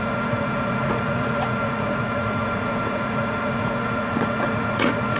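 Steady machine-like hum with several fixed tones, and a sharp click about five seconds in with a fainter one just before it, as the cardboard phone box is handled.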